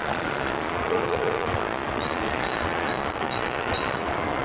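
A songbird singing a short, high two-note phrase about twice a second, starting about halfway through, with thin falling calls from another bird about half a second in. Under it runs a steady even background noise.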